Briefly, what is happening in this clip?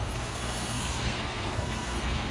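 Steady outdoor city background noise: a continuous low traffic rumble with hiss.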